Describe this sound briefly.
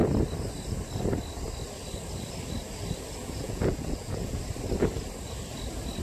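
Insects chirping.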